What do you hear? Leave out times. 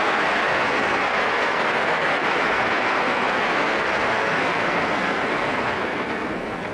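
A short tennis rally on a grass court.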